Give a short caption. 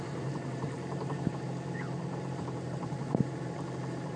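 Steady low hum of an idling boat engine, with a few brief knocks and one sharp click late on.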